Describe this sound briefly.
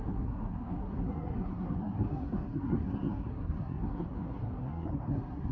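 Electric double-decker Hong Kong tram running along its tracks, a steady low rumble of wheels on rails and motor with street traffic.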